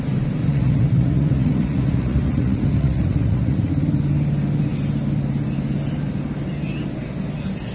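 Low engine rumble of a motor vehicle passing close by, swelling about a second in and slowly fading away.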